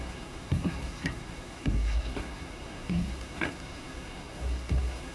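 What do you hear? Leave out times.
A juvenile gull pecking and stepping about right beside the camera.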